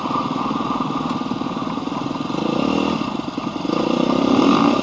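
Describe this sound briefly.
Dirt bike engine running under way, heard from the rider's helmet camera, its pitch rising and falling as the throttle is worked along the trail.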